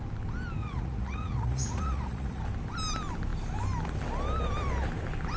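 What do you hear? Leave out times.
Newborn kittens mewing over and over.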